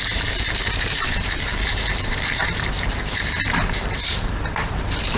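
Sprinkles rattling in a plastic shaker tub as it is shaken over an iced tray bake, a fast run of fine ticks that thins out about halfway, followed by a sharp knock near the end.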